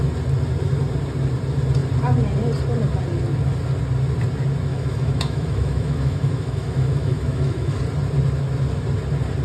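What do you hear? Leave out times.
Kitchen chimney (range hood) fan running with a steady low hum, over the fainter sizzle of bread rolls deep-frying in hot mustard oil.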